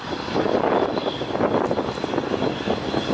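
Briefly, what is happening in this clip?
TEP70S diesel-electric locomotive running: a steady engine sound with a faint high whine, broken by irregular short surges.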